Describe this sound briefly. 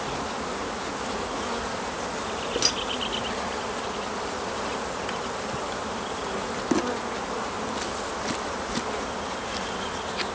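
Honeybee colony buzzing steadily from an opened hive. A few light clicks and knocks stand out briefly above the hum.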